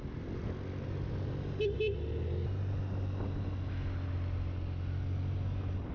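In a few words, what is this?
moped engine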